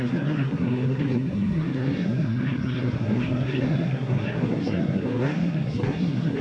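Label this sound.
motorcycle engine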